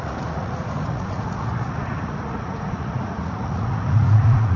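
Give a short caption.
Night insects chirping steadily.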